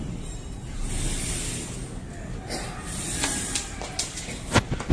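Handling noise from a microphone laid on a wooden podium: bursts of rustling hiss, then a run of sharp knocks and clicks in the last couple of seconds.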